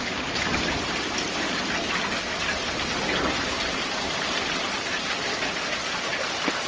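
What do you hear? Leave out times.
Steady heavy rain falling.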